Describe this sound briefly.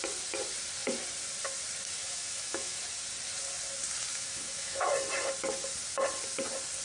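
Chopped garlic and ginger sizzling in hot oil in a nonstick wok. A wooden spatula stirs them, scraping and tapping against the pan now and then.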